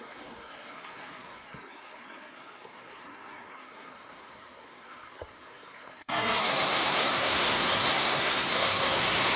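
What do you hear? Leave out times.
Rushing floodwater of a swollen river, a steady, moderate noise.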